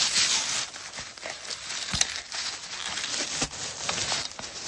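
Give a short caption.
Handling noise: jacket fabric rustling and rubbing over the microphone.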